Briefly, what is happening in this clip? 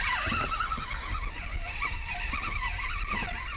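Wind buffeting the microphone and small waves knocking against an inflatable boat's hull, with many short knocks. Behind them runs a continuous high warbling chorus.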